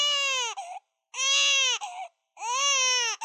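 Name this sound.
baby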